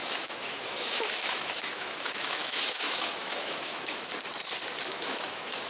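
Young puppies scrabbling about on a newspaper-lined floor: irregular rustling and crinkling of the paper under their paws.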